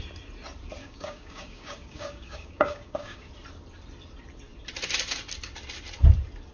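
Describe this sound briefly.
Wooden spoon scraping and knocking against a metal pan as thick cooked milk-and-sugar paste is scooped out, with scattered light clicks, three longer scrapes and one low thump.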